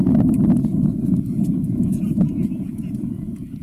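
Open-air sound of a football match on a camera microphone: a steady low rumble, with players' faint shouts about halfway through. It gradually fades toward the end.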